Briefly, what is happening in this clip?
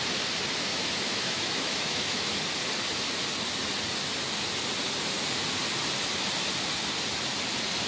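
Steady rush of a waterfall, water pouring over rock into a pool.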